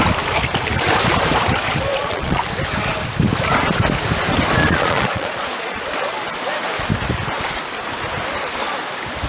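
Lake water lapping and splashing over shoreline rocks, with wind buffeting the microphone. About five seconds in it drops to a quieter, steady outdoor hush.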